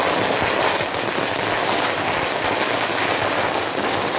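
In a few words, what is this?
firecrackers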